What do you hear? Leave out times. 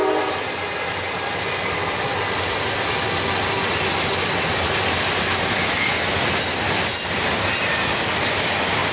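A train passing on the Norfolk Southern line: the locomotive's air horn sounds a short blast.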